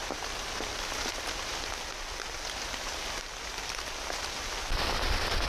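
Rain falling on the leaves of trees and undergrowth: a steady hiss broken by many separate drip and drop ticks. About four and a half seconds in, a sudden louder rushing with a low rumble takes over.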